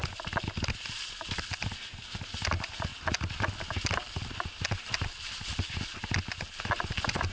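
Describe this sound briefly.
Bicycle ridden along a snowy forest trail: a dense, irregular run of clattering knocks and rattles as the bike jolts over bumps, over a steady low rumble.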